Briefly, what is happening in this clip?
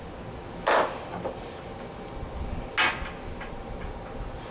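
Screwdriver and hand work on a chrome shower-valve trim plate: scattered metal clicks, taps and scrapes.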